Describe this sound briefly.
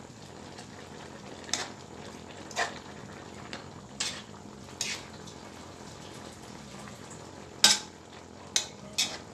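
A spatula scraping and clinking against a metal wok while mixed vegetables stir-fry, over a steady sizzle.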